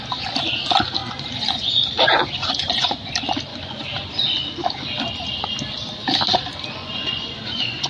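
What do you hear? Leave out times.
Water sloshing and dripping in a plastic bucket as a hand washes a chicken's feet, with scattered small splashes.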